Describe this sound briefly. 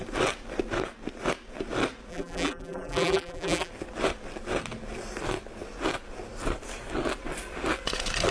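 Refrozen shaved ice crunching between the teeth in big bites: a dense, continuous run of sharp, crackling crunches as chunk after chunk is bitten off and chewed.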